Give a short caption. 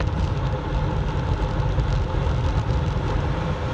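Wind buffeting an action camera's microphone, together with bicycle tyre noise on tarmac, during a fast downhill; the low rushing grows steadily louder as speed builds.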